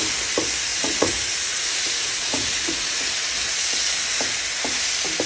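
Steak strips, asparagus and mushrooms sizzling steadily in a hot wok while being tossed with tongs, with a few light knocks and clicks as the food is turned.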